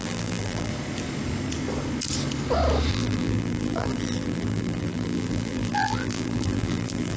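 Young kittens mewing: three short, high mews a few seconds apart, over a steady low hum, with a single sharp click about two seconds in.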